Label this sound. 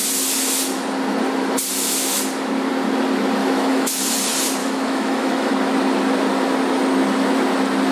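spray gun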